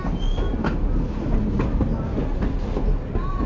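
Passenger train rolling slowly on the rails as it arrives at a station: a steady low rumble, with a few sharp clacks from the wheels and brief high squeals from the wheels on the track.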